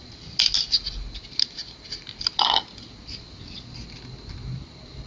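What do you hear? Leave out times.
Small clicks and ticks of a plastic pry tool working a ribbon-cable connector loose on a laptop's power-button board.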